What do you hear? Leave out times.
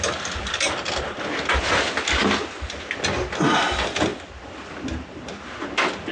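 Hand work on electrical wiring in a wall box: irregular clicks, ratchet-like rasps and scraping of hand tools, wires and plastic wire connectors as the connections are made up.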